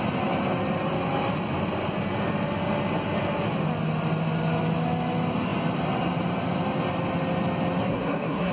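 Scania DC9 five-cylinder diesel engine of a Scania K230UB city bus running steadily, heard from inside the passenger cabin near the rear-mounted engine. Its pitch shifts about four seconds in.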